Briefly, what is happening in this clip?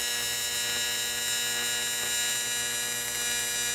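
AC stick-welding arc from a Miller Dynasty 280DX set to 120 Hz AC, burning a 3/32-inch 7018 electrode at about 90 A. The arc gives a loud, steady buzz pitched at the 120 Hz AC frequency, over a crackling hiss.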